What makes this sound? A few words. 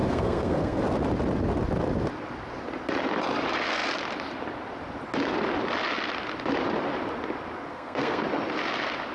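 fire engine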